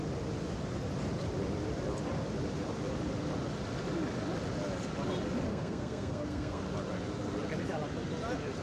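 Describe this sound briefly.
Many people talking at once over a loud, steady outdoor rumble.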